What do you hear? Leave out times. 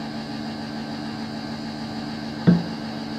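A few sharp clicks and knocks from hands working in a VW Beetle's engine bay around the carburetor linkage.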